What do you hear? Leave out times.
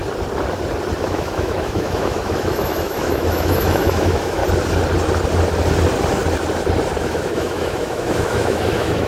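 Steady rumble of a moving vehicle, with a constant low hum underneath.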